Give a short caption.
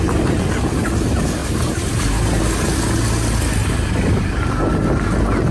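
A vehicle engine running steadily, with wind rushing on the microphone as it moves.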